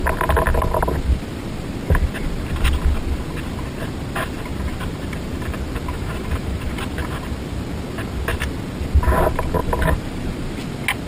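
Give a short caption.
Mostly quiet, with faint scratching and rustling from hands working among the hoses and wiring of a car's engine bay, and a few sharp clicks of tools or parts.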